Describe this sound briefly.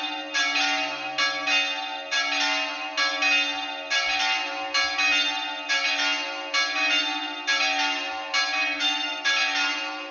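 Church bells pealing.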